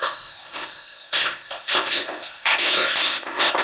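A metal spoon clinking and scraping against an enamel pot as sugar syrup is stirred: a few sharp clatters, the loudest run about three seconds in.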